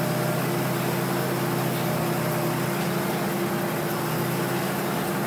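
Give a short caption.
Diesel train engine idling with a steady drone.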